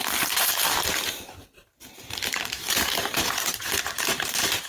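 Foil wrapper of a Panini Obsidian basketball card pack crinkling as it is pulled off the cards and crumpled by hand, in two bouts with a short pause about one and a half seconds in.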